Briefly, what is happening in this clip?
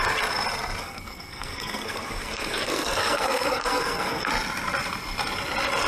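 A shot glass used as a planchette sliding in slow circles over a makeshift Ouija board.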